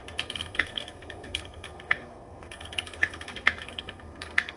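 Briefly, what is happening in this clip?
Typing on a Keychron Q1 aluminium mechanical keyboard with lubed and filmed Gateron Cap V2 Yellow linear switches, GMK keycaps, and plate and case foam.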